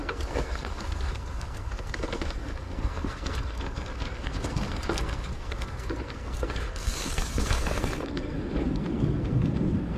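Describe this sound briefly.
Mountain bike ridden over dirt singletrack: tyres crackling over the trail and the bike rattling and clicking over bumps. A steady low wind rumble on the microphone runs underneath.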